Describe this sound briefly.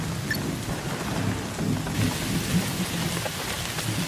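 Film soundtrack of a heavy rainstorm.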